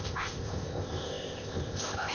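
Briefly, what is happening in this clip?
A Siberian husky and an Alaskan malamute play-wrestling: scattered short scuffles and breathy noises.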